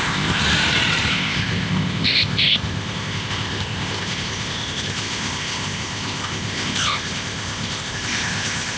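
A mass of Vespa scooters riding together in a slow column, their small engines blending into a steady low drone. Two short horn beeps sound a little over one and a half seconds in.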